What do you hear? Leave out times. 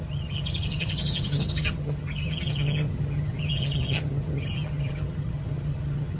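Eurasian eagle-owl owlet giving rasping begging calls, four in a row, the first the longest, over a steady low hum.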